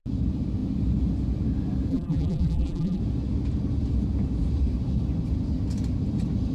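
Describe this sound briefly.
Inside the cabin of an SRT high-speed train, running: a steady low rumble.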